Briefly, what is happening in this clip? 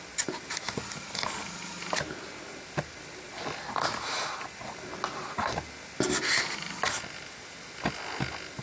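Scattered small clicks and knocks in a small room.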